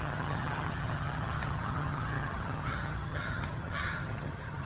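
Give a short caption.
A bird cawing: faint caws early.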